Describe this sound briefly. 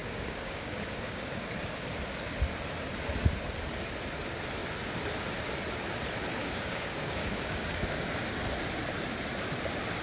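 Shallow mountain stream rushing steadily over stones.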